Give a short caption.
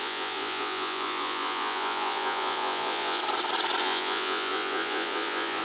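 HO scale model passenger train running on sectional track: a steady whir of the locomotive's motor and the rolling and clicking of wheels over the rails.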